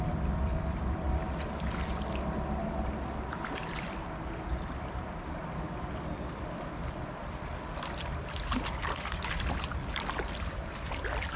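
Shallow stream water running and sloshing around a wading angler's legs as a hooked fish is played, with a run of rapid high ticks around the middle and sharp splashes and clicks later on. A loud low rumble sets in near the end as the fish is brought to the net.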